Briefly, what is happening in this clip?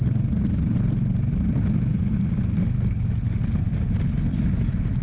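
Motorcycle engine running under way.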